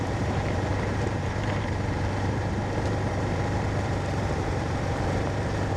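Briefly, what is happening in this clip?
Kawasaki KLR650's single-cylinder four-stroke engine running steadily under way on a dirt road, with road and wind noise.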